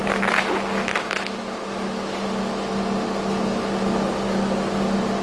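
EN57 electric multiple unit running, a steady low hum, with a few brief rattling noises between about a half and one and a half seconds in.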